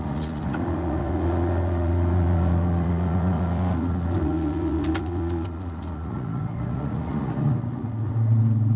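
Caterham Seven race car's four-cylinder engine heard from the cockpit at high revs, then easing off about halfway through as the car slows for a corner, and rising in pitch again near the end as it pulls out of the corner.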